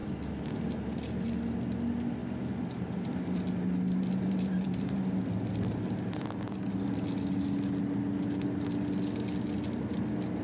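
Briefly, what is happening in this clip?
Road traffic heard from a moving car.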